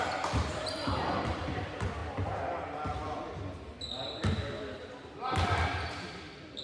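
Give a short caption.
Indoor basketball game: a basketball bouncing and thudding on a hardwood gym floor, with players and spectators calling out and talking. The sound echoes in the hall.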